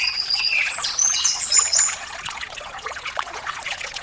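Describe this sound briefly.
Outdoor ambience: a steady trickling noise, like running water.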